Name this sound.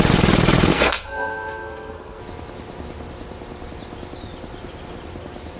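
air rifle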